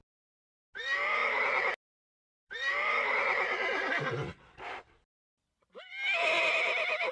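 A horse whinnying three times, each call a second or two long with a quavering pitch, separated by short silences.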